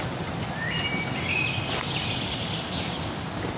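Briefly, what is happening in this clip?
Large knife cutting through the stalks of leafy greens in short, sharp cuts, heard a handful of times, over a steady high insect trill and scattered bird chirps.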